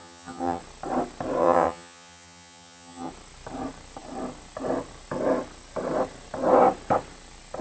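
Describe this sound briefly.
Pen strokes scratching on paper as lines are drawn.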